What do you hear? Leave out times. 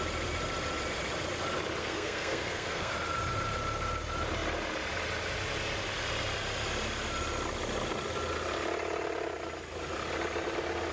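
2006 Volkswagen Passat's 2.0-litre turbocharged FSI four-cylinder idling steadily, heard from above the open engine bay, with a thin whine that comes and goes.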